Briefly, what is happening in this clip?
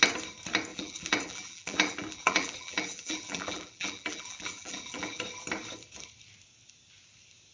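A utensil stirring and scraping shallots, garlic and ginger as they fry in oil with mustard seeds in a metal pan, over a faint sizzle.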